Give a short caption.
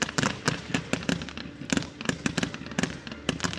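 Fireworks going off in a rapid, continuous barrage of sharp bangs and crackles, many in quick succession.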